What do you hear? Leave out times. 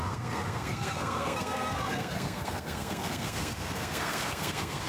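Loud rumble and rush of an amusement ride in motion, with wind buffeting the microphone and riders' voices over it.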